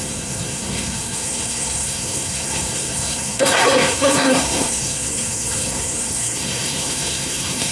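Steady low sizzle of chicken gravy simmering in a steel pan. About three seconds in, a steel plate used as a lid clanks against the pan's rim in a quick burst of metal knocks lasting about a second.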